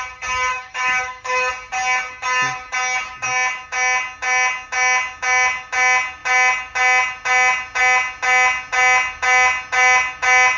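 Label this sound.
fire alarm horn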